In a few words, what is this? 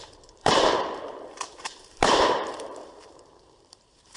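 gun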